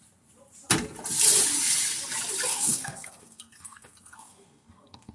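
Kitchen tap turned on about half a second in, water running for about two seconds and then tapering off, followed by a few small clicks.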